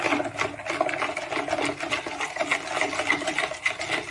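A metal spoon stirring a milk, egg and sugar mixture briskly in a plastic bowl, knocking and scraping against the bowl's side in a steady rhythm of about four strokes a second.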